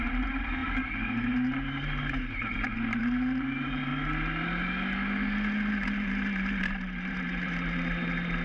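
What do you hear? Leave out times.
Honda Hornet inline-four motorcycle engine.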